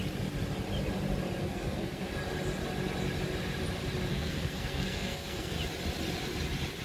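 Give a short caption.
Steady outdoor background rumble, heaviest at low pitch, with a few faint short high chirps scattered through it.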